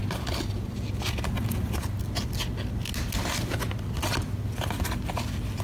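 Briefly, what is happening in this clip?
Glossy Upper Deck basketball trading cards being flipped through by hand, each card slid off one stack onto another: soft, irregular flicks and slides of card stock.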